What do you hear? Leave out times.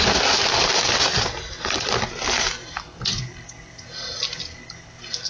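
Clear plastic zip-top bag crinkling and rustling as a spoon scoops crushed-cookie crumbs out of it, with light clicks of the spoon.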